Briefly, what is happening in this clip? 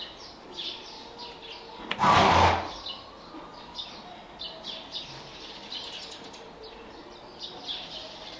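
Small birds chirping faintly in the background.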